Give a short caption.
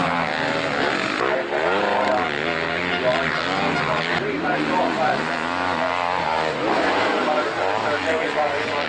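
Enduro motorcycle engines revving hard, their pitch rising and falling again and again as the throttle opens and closes, with more than one bike heard at once.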